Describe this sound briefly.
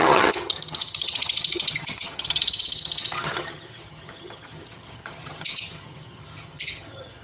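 A flock of caged lutino lovebirds calling: many sharp, high-pitched chirps and squawks.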